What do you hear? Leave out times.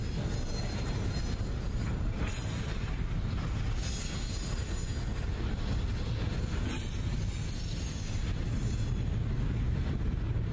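Double-stack container train's well cars rolling past: a steady low rumble of steel wheels on rail, with high-pitched wheel squeal coming and going as the cars take the curve.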